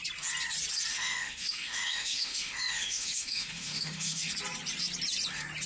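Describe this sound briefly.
A group of caged lovebirds chirping and squawking.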